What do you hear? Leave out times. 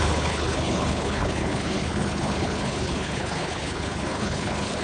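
Isuzu Giga truck's turbocharged diesel engine idling steadily, heard close to the engine bay.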